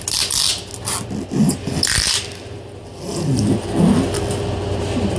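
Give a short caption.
A large cardboard shipping box being opened by hand: a rapid series of about eight short ripping, scraping noises as tape and cardboard flaps are pulled.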